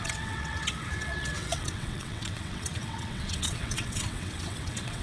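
Shells of small roasted crabs being cracked and picked apart by hand and eaten: scattered sharp crackles and clicks of breaking shell.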